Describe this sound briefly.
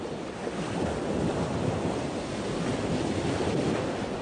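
Ocean surf breaking on a beach.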